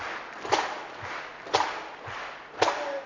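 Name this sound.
snare drum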